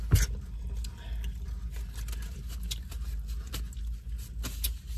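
Eating sounds from hot chicken wings: wet chewing, lip smacking and small clicks from biting and handling the wings, with one sharper click about half a second in, over a low steady hum.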